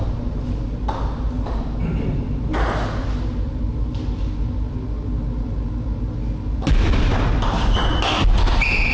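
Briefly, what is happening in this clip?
Celluloid-type table tennis ball clicking sharply off bats and table, with scattered taps over a steady low hall hum.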